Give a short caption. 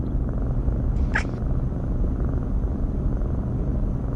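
A cat purring steadily and loudly, a deep continuous purr.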